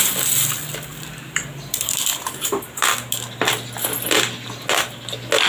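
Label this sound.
chewing rice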